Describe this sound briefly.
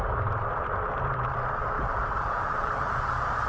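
A steady rushing, static-like noise over an uneven low rumble, growing hissier as it goes on.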